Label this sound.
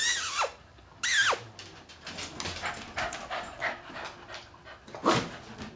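dog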